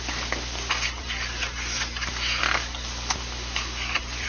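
Pages of a hardcover photo book turned by hand: several soft paper rustles and light clicks, over a steady low hum.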